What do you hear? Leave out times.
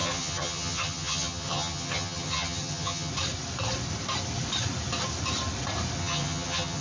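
Diced tomatoes sizzling in a wok as they are stir-fried.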